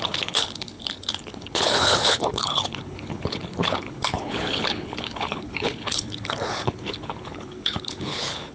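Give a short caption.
Close-miked chewing and wet mouth sounds of someone eating curry-dipped food and spiced rice, with irregular smacks and clicks coming in bunches.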